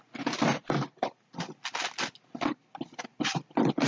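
Packaging rustling and crinkling in short, irregular bursts as hands rummage inside a cardboard shipping box.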